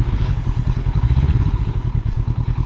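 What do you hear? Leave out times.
Honda CB500X's parallel-twin engine running at low revs for most of the first two-thirds.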